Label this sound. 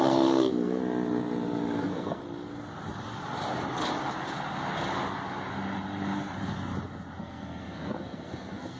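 motorcycles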